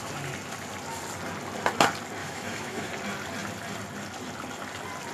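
Raw mango chutney simmering and bubbling in a pan while sugar is poured in and stirred with a wooden spatula. One sharp knock about two seconds in.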